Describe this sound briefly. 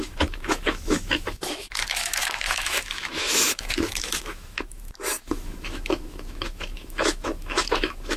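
Close-miked eating: bites into a burger and crunchy fried food, with crisp crunching and chewing, briefly cut off a few times.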